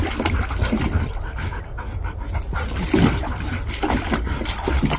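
Two dogs, a husky and another dog, playing: panting and scuffling on dirt, with a short whine about three seconds in.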